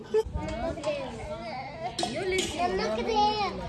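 Young children's voices, high-pitched chatter and calling out in play.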